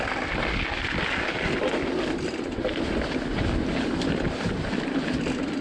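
Mountain bike tyres rolling over a gravel trail, with many small clicks and rattles from stones and the bike, under wind noise on the GoPro's microphone.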